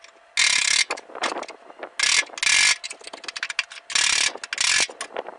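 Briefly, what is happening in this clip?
Metal clamps and hand tools handled against a sheet-metal patch panel being fitted to a VW Beetle's rear quarter: a quick run of clicks and clanks.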